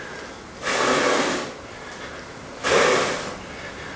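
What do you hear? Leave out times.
A man blowing hard into a tinder bundle to coax a bow-drill ember into flame.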